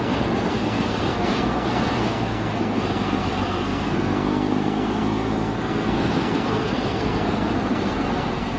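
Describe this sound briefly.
BMW R 1250 GS Adventure's boxer-twin engine running on the move, its note rising as the bike pulls through the gears and easing off between bends, over steady wind and road noise.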